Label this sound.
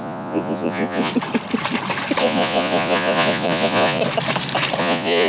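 dog splashing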